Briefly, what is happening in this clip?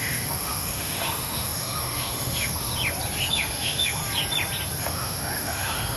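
Outdoor ambience: a steady high-pitched drone of insects, with birds chirping and calling on and off.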